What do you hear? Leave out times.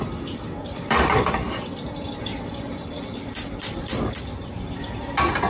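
Cookware clanking on a gas stove: a glass lid set on a stainless-steel sauté pan and a black frying pan set down on the burner grates, a dozen or so knocks and clatters, some in quick runs.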